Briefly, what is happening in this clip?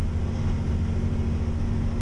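Inside a MAN 18.350 city bus on the move: the diesel engine runs steadily under the rumble of road and tyre noise.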